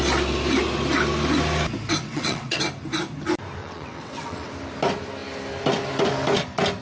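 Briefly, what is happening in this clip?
Meat cleaver chopping eels into chunks on a round wooden chopping block.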